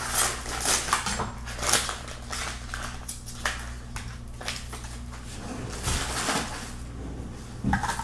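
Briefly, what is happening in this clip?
Plastic food packaging crinkling and rustling in irregular bursts as raw meat is unwrapped and handled on a cutting board, over a steady low hum.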